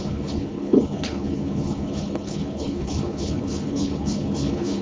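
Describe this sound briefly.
Gillette New Short Comb safety razor with a Gillette Nacet blade scraping through lathered stubble.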